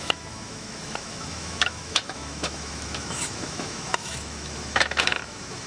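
Kitchen knife slicing an onion on a wooden cutting board, a few sharp chops, then a quick cluster of metallic clinks about four and a half seconds in as the slices are swept off the board into a steel tray. A steady high insect drone runs underneath.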